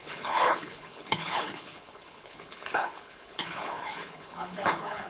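A metal spatula scraping and stirring chicken curry in a metal kadai, about six separate strokes with a faint ring of metal on the pan, over the sizzle of frying.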